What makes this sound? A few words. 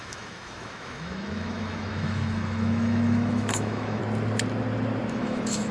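motor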